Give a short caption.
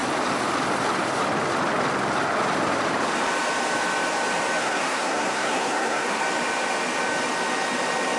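Steady rushing noise of aircraft engines running on a carrier flight deck.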